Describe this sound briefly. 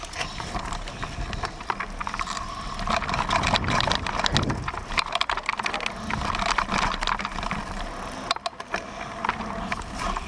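Mountain bike ridden hard over a rough dirt course, heard from a camera on its handlebars: dense, irregular rattling and knocking of the bike over the bumps, with tyre noise over a steady hiss.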